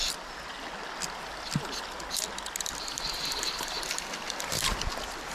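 River water flowing steadily over a shallow run, with a few faint clicks and a brief louder rush about four and a half seconds in.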